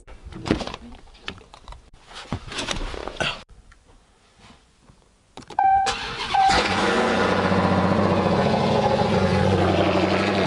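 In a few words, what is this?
car engine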